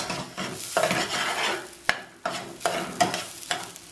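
Rinsed quinoa grains toasting in a little oil in a small saucepan, stirred round in repeated scraping strokes, about two a second, over a light sizzle as the moisture cooks off the grains. One sharper tap comes about halfway through.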